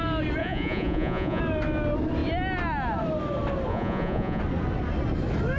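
Roller coaster riders yelling and screaming in long, gliding calls as a flying coaster train runs, over a steady low rush of wind and train rumble.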